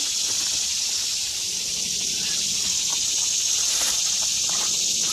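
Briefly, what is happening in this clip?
Steady, high-pitched chorus of insects in summer woods, with a few faint knocks and rustles of junk being handled and dropped into a plastic bag.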